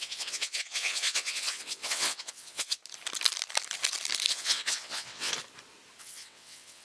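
The wrapper of a hockey trading-card pack crinkling as it is torn open, a dense crackle that dies away about five and a half seconds in.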